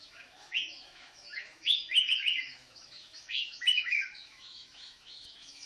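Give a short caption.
Caged songbirds singing.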